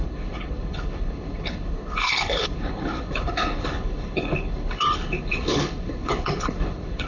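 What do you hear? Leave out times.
Spoon clinking against a bowl and chewing while eating bakso meatball soup.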